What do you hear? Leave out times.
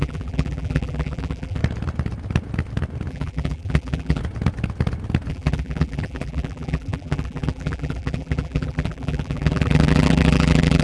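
Harley-Davidson Forty-Eight's air-cooled V-twin through Vance & Hines exhausts, running at low revs as a steady string of sharp exhaust pulses.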